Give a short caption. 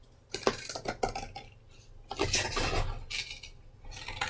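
Scissors cutting through a small paper plate.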